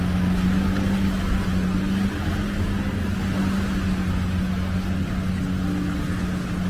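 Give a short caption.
Long-tail boat's car engine running steadily, its pitch shifting slightly a few times, with a steady hiss over it.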